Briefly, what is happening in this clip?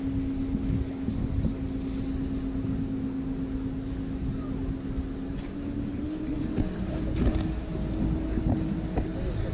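Canal boat's engine running steadily.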